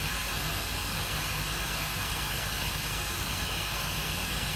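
Spillrite drum-top pneumatic venturi vacuum running at full suction while picking up rocks and gravel: a loud, steady rush of air, with a low steady engine hum underneath.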